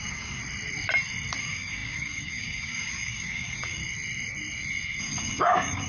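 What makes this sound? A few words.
dog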